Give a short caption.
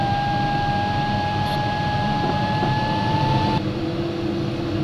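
Steady airflow hiss inside a JS1 sailplane's cockpit, with the glider variometer's audio tone held continuously.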